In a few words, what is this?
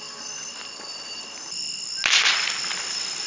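flare firework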